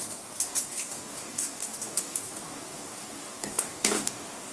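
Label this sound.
foil sachet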